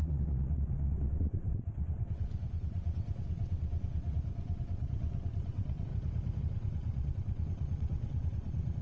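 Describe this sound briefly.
Motorcycle engine running steadily with an even low pulse.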